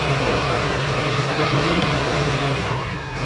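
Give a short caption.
Excavator's diesel engine running steadily under work.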